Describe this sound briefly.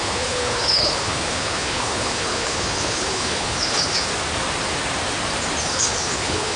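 Outdoor woodland ambience.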